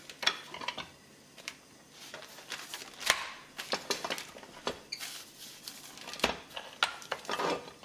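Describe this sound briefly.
Aluminium tortilla press being worked: irregular knocks and clinks of the metal plates and hinge, with rustling of the plastic liner as a ball of masa is pressed and the flattened tortilla is peeled off.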